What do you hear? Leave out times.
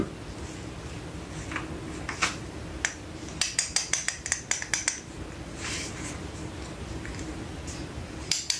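Small hard plastic toy pieces clicking and tapping as they are handled, with a few quick runs of rapid clicks, over a faint steady hum.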